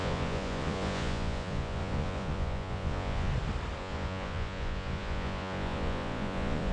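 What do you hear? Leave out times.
Sea surf breaking and washing over shoreline rocks and concrete breakwater blocks, a continuous rush that swells and eases with each wave, with wind buffeting the microphone.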